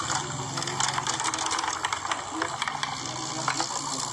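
Rapid, irregular clicking and clattering of small plastic and wooden parts as a K'nex-built chain-reaction contraption runs.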